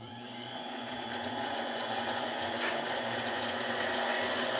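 Harbor Freight mini lathe switched on, its motor whining steadily and getting louder as it spins a rotor in the chuck while abrasive cloth is held to it for polishing.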